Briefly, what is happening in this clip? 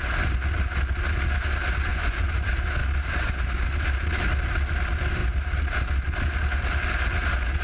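Motorcycle cruising at a steady highway speed: a constant low rumble of wind on the microphone mixed with the engine's drone, with no change in speed.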